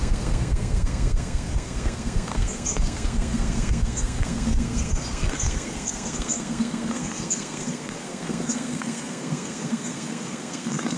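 Small birds chirping again and again in short, high calls. Wind buffets the microphone with a gusty low rumble that stops about five seconds in.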